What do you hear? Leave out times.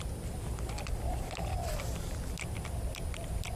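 A cheap plastic spinning reel that has broken, handled and tried by hand: scattered sharp clicks at irregular times.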